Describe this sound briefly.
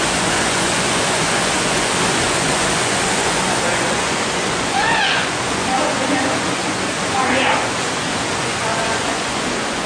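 Waterfall rushing steadily over rocks at the top of a large artificial garden cascade, a loud, even roar of falling water. Faint voices come through it now and then.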